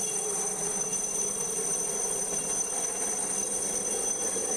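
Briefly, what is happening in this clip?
A helicopter flying low overhead.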